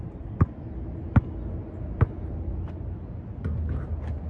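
A basketball bouncing as it is dribbled, three sharp bounces about a second apart, then fainter knocks about three and a half seconds in as the short shot meets the backboard and rim.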